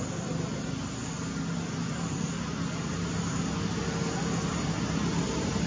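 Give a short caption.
A steady engine hum with a few low tones over constant rushing noise, growing slightly louder.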